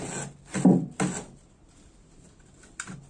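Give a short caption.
Hands pressing and rubbing a fibrous filter pad, with a snap-off utility knife scraping and cutting through it along a plastic grille in irregular strokes.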